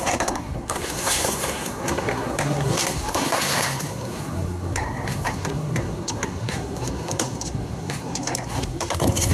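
Water lapping and sloshing against a small fishing boat's hull, with scattered sharp clicks and knocks.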